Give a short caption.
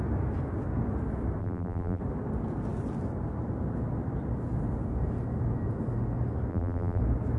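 Wind buffeting the phone's microphone: a steady low rumble that holds even throughout, with no distinct events.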